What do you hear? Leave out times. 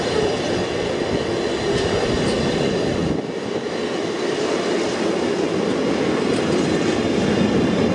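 DRS Class 66 diesel locomotive growing louder as it approaches, its two-stroke EMD V12 engine working.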